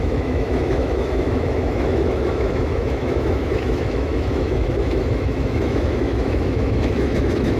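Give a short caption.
Indian Railways Howrah–Kalka Mail passenger train of ICF coaches running past at speed, its wheels on the rails.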